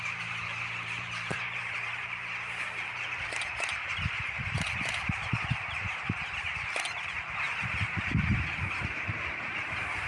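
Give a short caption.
A huge flock of rooks calling all at once, a dense, unbroken chorus of caws.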